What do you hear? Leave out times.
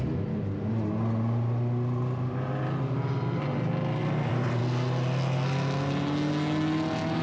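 1999 Mazda Miata Spec Miata race car's 1.8-litre four-cylinder engine heard from inside the stripped, caged cabin, running hard at racing speed.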